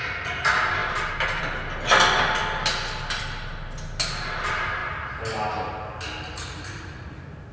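Steel locking pin being fitted into the stainless-steel frame of a screw-feeder auger to hold it in its lowered position: a string of sharp metallic clinks and knocks, each ringing briefly, the loudest a little over one and a half seconds in, growing fainter toward the end.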